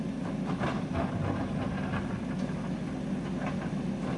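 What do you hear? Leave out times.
JCB 3DX backhoe loader's diesel engine running steadily under load as its backhoe bucket digs into rock, with scattered scraping and clanking of the steel bucket against stone.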